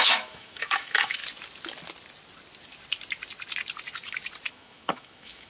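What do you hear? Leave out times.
Water and small handling sounds.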